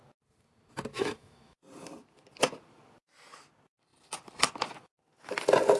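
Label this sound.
plastic packaging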